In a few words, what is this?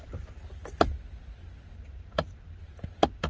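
control knob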